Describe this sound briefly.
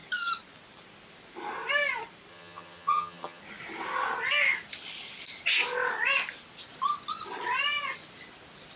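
Young kittens meowing: about eight separate rising-and-falling meows spread out with short gaps, some high and thin.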